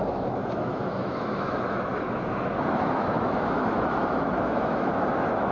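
Steady outdoor background noise, then near the end a single sharp crack of a cricket bat hitting the ball.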